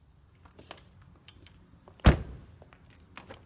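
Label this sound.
car door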